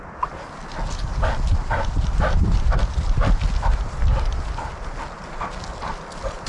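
A dog trotting on a dirt trail, heard from a camera mounted on its back: its footfalls and body jolting the mount in a steady rhythm of about two a second, strongest over the first half.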